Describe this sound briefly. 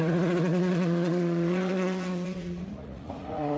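Rally2 cars' turbocharged four-cylinder engines revving hard on a gravel stage, passing one after another. The pitch climbs and drops sharply again and again with the gear changes.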